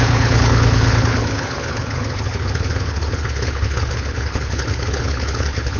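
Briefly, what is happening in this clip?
Extra 300's Lycoming AEIO-540 six-cylinder, 300 hp aero engine running steadily during a ground test run.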